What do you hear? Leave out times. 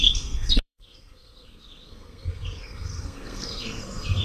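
Woodland songbirds singing.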